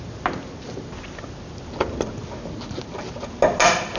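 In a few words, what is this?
splash shield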